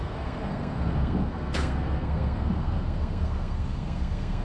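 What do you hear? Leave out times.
A 2015 Isuzu NPR HD's four-cylinder diesel engine idling steadily.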